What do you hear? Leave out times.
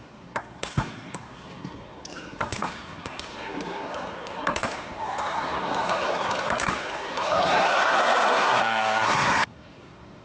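Table tennis rallies: the plastic ball clicks sharply and irregularly off bats and table.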